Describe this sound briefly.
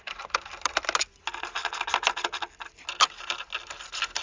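Hand ratcheting driver clicking in quick, irregular runs as the bolts of the fuel pump's metal retaining plate are tightened by hand, with short pauses between bolts.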